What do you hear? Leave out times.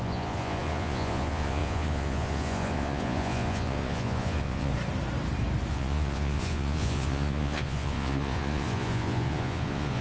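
Steady rumble of road traffic running close by, with faint voices in the background and a few light clicks.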